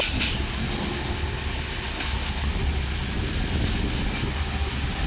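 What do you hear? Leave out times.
Passenger train running along the track, heard from an open carriage window: a steady low rumble from the wheels on the rails, with a couple of clicks as the wheels cross rail joints.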